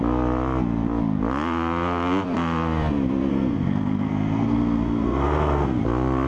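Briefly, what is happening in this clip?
2016 Yamaha YZ250F's 250 cc four-stroke single-cylinder engine under hard riding, its pitch rising and falling over and over as the throttle is opened and closed through the gears.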